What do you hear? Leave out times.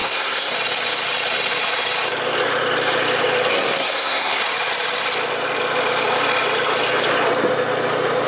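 Half-inch twist drill in a milling machine cutting into an aluminum casting, opening up a pilot hole. The machine hums steadily underneath, and a rough, high-pitched cutting noise comes in three stretches.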